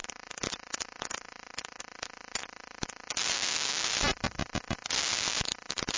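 Static crackle: scattered sharp clicks, with a hiss coming in about three seconds in, a quick run of clicks, then hiss again near the end.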